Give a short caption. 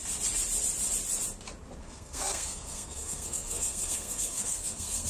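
Polisher pad buffing freshly applied clear coat on a car hood to blend in the edge of the repair: a steady rubbing hiss that swells and dips as the pad moves.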